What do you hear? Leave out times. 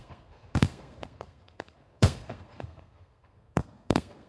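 Firecrackers going off.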